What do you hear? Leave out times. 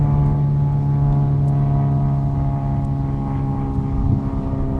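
A steady engine drone with a low hum and its overtones, the pitch sinking slowly.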